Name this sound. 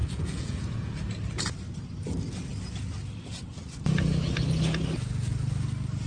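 motor vehicle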